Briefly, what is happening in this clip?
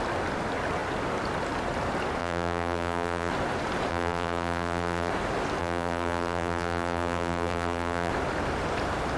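Steady rushing of a shallow river spilling over a low weir.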